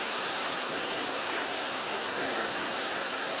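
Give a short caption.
River water rushing through an open sluice gate and churning into white water below it, loud and steady.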